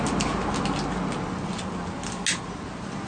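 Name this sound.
ambience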